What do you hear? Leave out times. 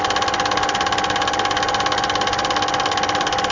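Steady hum of several held tones over an even hiss, unchanging throughout, even where the picture cuts from the boat's cabin to open water. This is background noise from playing back or transferring silent 8mm cine film, not sound from the filmed scene.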